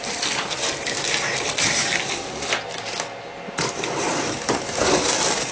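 A knife blade slitting packing tape along the seams of a large cardboard box: scraping, crackling tape and rustling cardboard, with a short lull a little past halfway.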